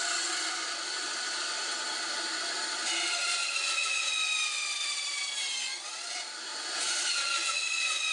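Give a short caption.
Delta benchtop band saw running with its blade mounted upside down, teeth pointing up, so it cuts poorly. The motor gives a steady whine whose pitch sags several times as the board is pushed against the blade.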